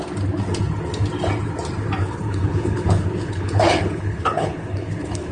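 A spatula stirring and scraping vermicelli as it is lightly roasted in ghee in a nonstick kadhai, with occasional knocks of the spatula against the pan, the loudest about three and a half seconds in. A steady low hum runs underneath.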